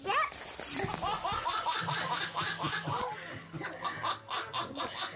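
A baby laughing hard in quick, rapidly repeated bursts, beginning about half a second in and keeping on.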